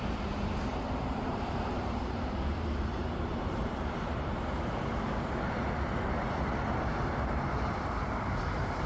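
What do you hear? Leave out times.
Airbus A321 jet engines on landing approach: a steady jet rush that swells as the aircraft draws near.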